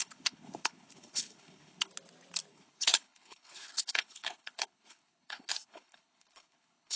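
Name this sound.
circular saw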